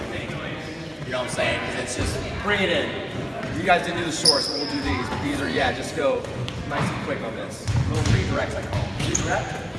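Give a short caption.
Volleyballs being set and bouncing on a hardwood gym floor, with scattered knocks and short high squeaks from athletic shoes on the court, among overlapping voices in a large gymnasium.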